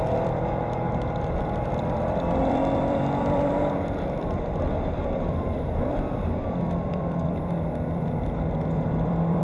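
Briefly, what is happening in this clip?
Tuned Nissan GT-R R35's twin-turbo V6 with an aftermarket exhaust, heard from inside the cabin while lapping a race circuit.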